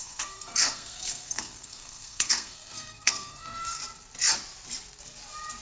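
Edible gum (gond) frying and sizzling in ghee in a kadhai while a steel spoon stirs it, scraping across the pan about once a second over a steady high sizzle.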